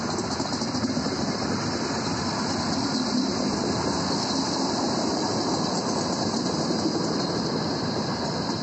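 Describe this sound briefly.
Freight wagons (refrigerator cars, boxcars and gondolas) rolling past at speed.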